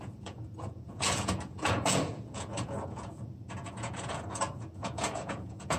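Sheet-metal ballast cover of a fluorescent troffer being fitted and pressed into place: a run of clicks, taps and light metallic knocks, the strongest about a second and a half and one and a half seconds in.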